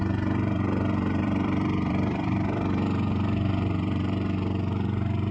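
A small motorboat's engine running steadily, a low even drone that holds the same speed throughout.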